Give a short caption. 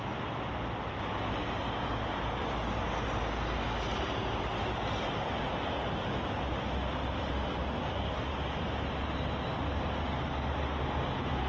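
Steady expressway traffic: cars, vans and trucks passing at speed, a continuous wash of tyre and engine noise.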